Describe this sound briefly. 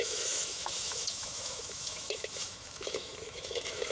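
Dry straw rustling and crackling as hands dig through a straw nest and lift eggs out, with scattered sharp clicks and snaps.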